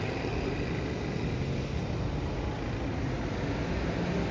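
Steady roadside traffic noise from passing vehicles, with a low steady hum joining near the end.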